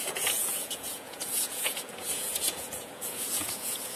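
A sheet of A4 paper rustling and sliding on a wooden table as it is folded in half and the fold pressed down. It is faint, with a louder rustle at the start and then scattered soft rustles and a few light ticks.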